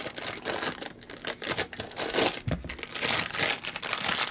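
Foil food wrapper crinkling and rustling in irregular bursts as it is handled and unwrapped by hand.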